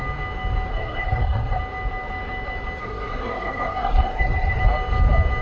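Dutch level-crossing warning bells ringing without a break while the barriers are down, at a steady pitch, over a loud, uneven low rumble.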